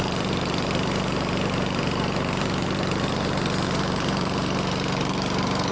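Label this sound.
lawn mower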